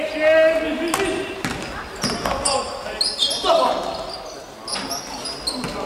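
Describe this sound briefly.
Live game sound of basketball in a large sports hall: a basketball bouncing on the hardwood court and players' feet, mixed with players' voices calling out, all echoing in the hall.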